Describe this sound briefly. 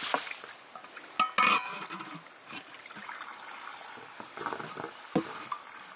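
Water pouring and splashing into a metal pot.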